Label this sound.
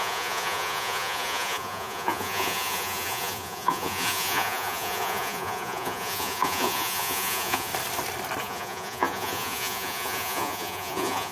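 frying pan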